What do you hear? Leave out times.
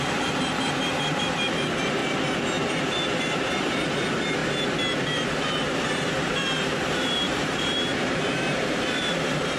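Steady rush of airflow in a glider cockpit, with an audio variometer beeping throughout.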